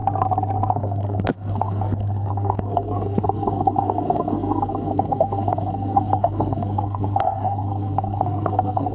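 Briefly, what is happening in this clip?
Aquarium air pump and bubbles heard underwater inside the tank: a steady low hum with a wavering bubbling wash over it. A few sharp clicks break through.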